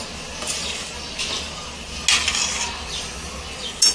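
Steel ladle stirring a thick curry in a stainless steel pot, clinking sharply against the pot twice: once about two seconds in and again near the end.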